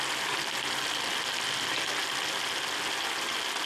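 Thick masala gravy simmering in a pan: a soft, steady sizzle with faint scattered crackles.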